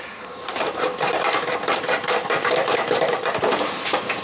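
Rapid, irregular clicking and rattling of the plastic windscreen mounting hardware on a BMW R1200GS as the knob is unscrewed by hand.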